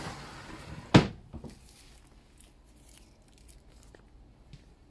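A brief rustling at first, then a single sharp knock about a second in, the loudest sound here, followed by a few faint clicks.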